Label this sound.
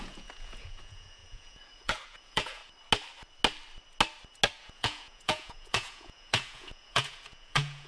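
knife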